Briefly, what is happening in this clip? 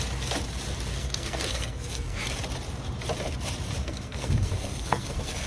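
Outdoor parking-lot ambience.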